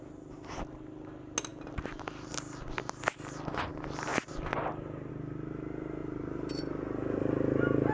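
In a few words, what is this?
hand tools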